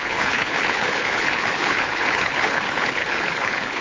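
Studio audience applauding steadily: a dense, even clatter of many hands clapping.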